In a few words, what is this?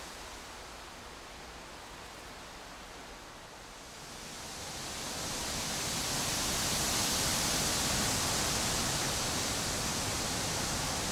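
noise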